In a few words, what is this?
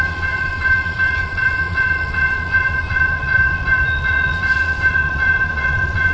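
crossing bell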